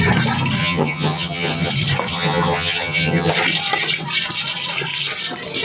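Metal tongs working chicken pieces through wet batter in a stainless steel bowl, then tossing them in dry flour coating. Faint wet sloshing gives way to a scraping, brushing rustle of flour, with a few light clicks of the tongs against the bowl.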